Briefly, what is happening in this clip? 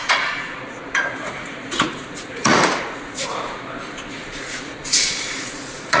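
Hammer tapping on a steel part: single strikes.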